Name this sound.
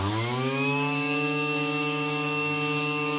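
brush cutter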